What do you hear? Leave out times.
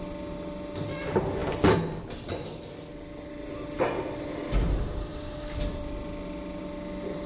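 Granite being split in a Steinex hydraulic stone splitter, with a steady machine hum underneath and scattered sharp knocks of stone.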